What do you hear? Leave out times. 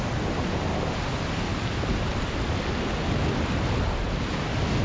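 Steady rushing of whitewater pouring down a river slide rapid at high water.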